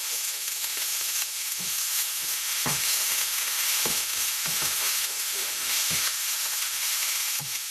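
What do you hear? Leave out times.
Minced garlic and ginger sizzling in hot oil in a wok, with a steady hiss, while a cooking spoon stirs them and knocks and scrapes against the pan again and again.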